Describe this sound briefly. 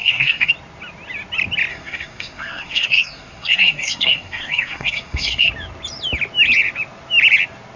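Small birds chirping: many quick chirps and short falling calls in clusters, overlapping, with only brief pauses.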